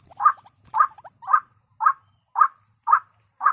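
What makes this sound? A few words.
bird call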